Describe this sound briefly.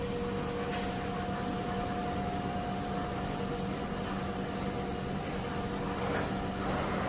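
Automatic zinc spray machine running: a steady mechanical hum carrying two held tones, broken by several short clunks and knocks.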